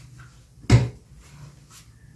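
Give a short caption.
Clicks and knocks from a laptop being handled on a table.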